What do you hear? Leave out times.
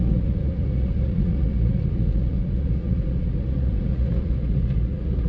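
Engine of a snow-plowing vehicle running steadily under load, with a higher whine that falls and rises in pitch now and then as the engine speed changes.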